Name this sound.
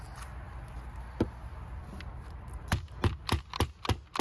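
aerosol spray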